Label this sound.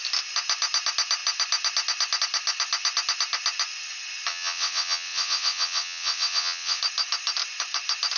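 hammer on anvil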